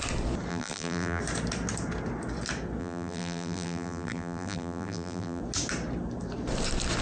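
Silicone spatula spreading thick brownie batter in a parchment-lined metal baking pan: soft scrapes and a few scattered light clicks against the pan and paper, with a denser rustle near the end.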